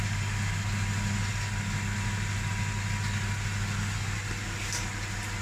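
Air fryer running partway through its cooking cycle: a steady low hum from its fan.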